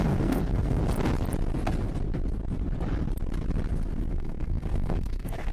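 Vehicle crash heard from a dashcam: a loud, continuous rumble and rattle with scattered sharp knocks and cracks as the vehicle leaves the road and a trailer overturns, with wind buffeting the microphone.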